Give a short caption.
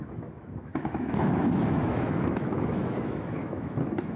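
Fireworks shells bursting overhead.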